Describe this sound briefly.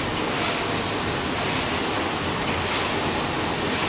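The paddle steamer Pirna's steam engine running, with its cranks and connecting rods turning.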